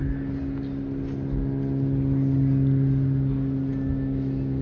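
Steady low machine hum with a deep, even tone, getting slightly louder about two seconds in.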